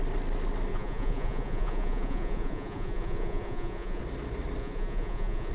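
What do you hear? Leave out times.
Car engine running at a crawl, a steady low rumble heard from inside the cabin through a dashcam's microphone.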